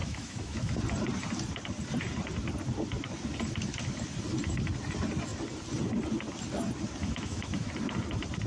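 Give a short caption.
Dog sled running over snow behind a team of Alaskan huskies: a steady scraping rumble of the runners, with the patter of the dogs' paws and many light clicks and jingles from the harness and sled chain.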